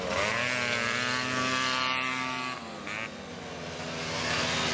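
Several 50cc scooter engines revving as the scooters pull away, their pitch climbing, dipping briefly about two and a half seconds in, then rising again.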